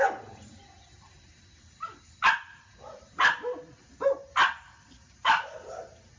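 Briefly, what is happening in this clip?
Dog barking over and over: dozens of short, sharp barks, often two to four in quick succession, with brief pauses between the runs.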